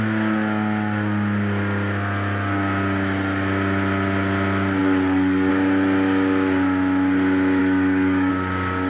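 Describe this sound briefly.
Noble M400's twin-turbocharged 3.0-litre Ford Duratec V6 running hard on an engine dyno at about three-quarter throttle under heavy load in a stress test. It is a loud, steady engine note whose pitch drifts slowly and shifts in a few small steps as the engine speed changes.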